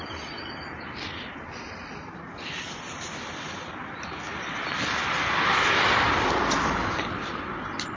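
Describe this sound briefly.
Vehicles passing one after another.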